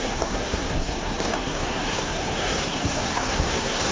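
Steady rushing of water from a small stream, with a few faint knocks.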